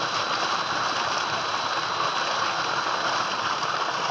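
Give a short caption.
Tubewell water gushing steadily from a pipe outlet into a concrete tank, with a thin, steady high-pitched tone running alongside.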